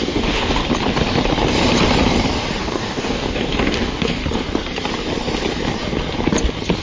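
A Specialized Stumpjumper Evo mountain bike rolls fast down a dirt singletrack, with the steady rumble of tyres on dirt and wind buffeting the camera microphone. A few sharp knocks of the bike clattering over bumps come near the end.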